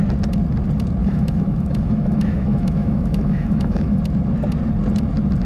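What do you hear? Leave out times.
A bicycle ridden over a rough, broken dirt track: a loud, steady low rumble with frequent rattling clicks throughout.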